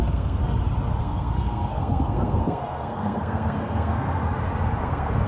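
Street traffic: motor vehicles running along the road, with a low engine hum that is strongest in the first half and eases off after about two and a half seconds.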